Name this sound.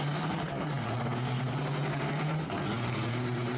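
truck engine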